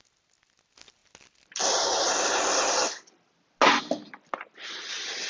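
WD-40 aerosol can spraying in one steady hiss of about a second and a half, followed by a single sharp knock and a few light clicks. Near the end a softer, even rubbing starts: a Scotch-Brite pad scrubbing the rusty cast-iron jointer bed.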